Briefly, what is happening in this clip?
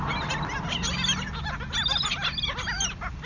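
Flock of laughing gulls calling continually over one another as they crowd around food, many short overlapping squawks. A low rumble of wind on the microphone runs underneath.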